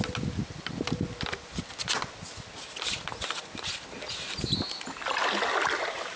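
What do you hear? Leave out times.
Kayak being paddled: irregular splashes and sloshing of the paddle in the water.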